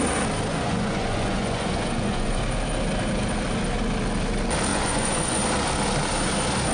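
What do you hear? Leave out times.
Helicopter flying overhead: steady, loud rotor and engine noise, unbroken throughout.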